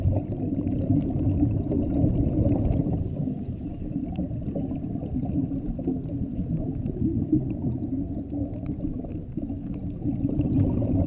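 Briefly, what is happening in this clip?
Scuba regulator exhaust bubbles heard underwater: a muffled, low rumble of bubbling that swells in several surges as divers exhale.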